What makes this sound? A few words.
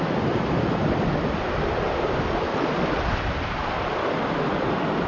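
stream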